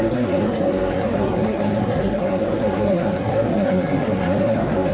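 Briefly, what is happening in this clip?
Caterpillar 140G motor grader's six-cylinder Cat 3306 diesel running steadily under way, with a constant high whine riding over the engine sound, heard from inside the cab.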